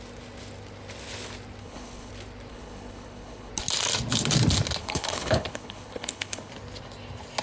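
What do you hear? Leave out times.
Plastic drink-mix sachet crinkling and being torn open.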